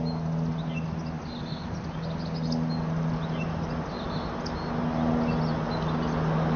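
Birds chirping over a steady low hum and rumble. The sound fades out near the end.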